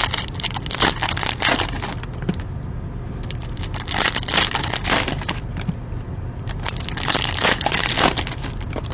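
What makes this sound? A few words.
card pack wrapper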